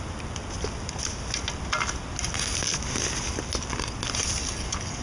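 A digging tool cutting into soil thick with leaves: scattered crunching and crackling of dirt and debris, with a few sharper knocks about two and a half and three and a half seconds in.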